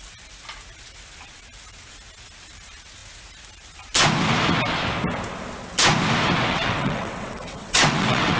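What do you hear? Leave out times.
AR-15 short-barreled rifle with a fake (non-functional) suppressor firing single shots, so the reports are unsuppressed.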